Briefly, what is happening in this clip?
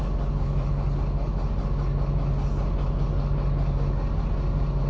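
MAZ-103 city bus diesel engine running steadily with a low hum that slowly pulses.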